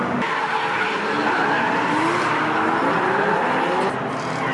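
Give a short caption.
Drift cars' engines revving up and down, more than one at a time, with tyres skidding and squealing as they slide through the corner.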